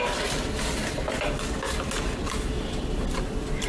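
A few light clicks and knocks of kitchenware around a stainless steel cooking pot, spread across a few seconds over a faint steady background.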